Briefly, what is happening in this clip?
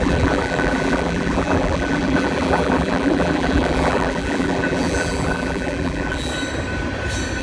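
Freight train of tank cars and covered hoppers rolling past at a grade crossing: a steady rumble and clatter of steel wheels on the rails.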